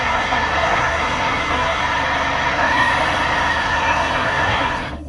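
Steady hiss of static from a CB radio speaker, starting abruptly and cutting off abruptly about five seconds in, over the low hum of the vehicle's engine.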